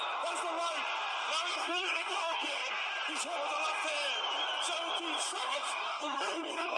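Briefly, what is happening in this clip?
Large arena crowd yelling and cheering without a break, many voices shouting over one another, with scattered short sharp impacts.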